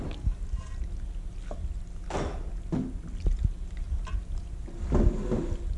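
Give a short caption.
Wooden spoon stirring penne pasta in a cheese sauce in a stainless steel bowl: wet, sticky mixing with irregular knocks and scrapes of the spoon against the bowl.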